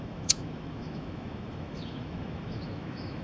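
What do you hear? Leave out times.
City ambience: a steady low rumble with birds chirping, short high chirps repeating throughout.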